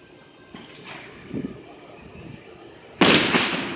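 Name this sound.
fireworks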